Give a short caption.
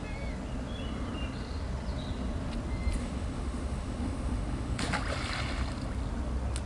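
Wind rumbling on the microphone.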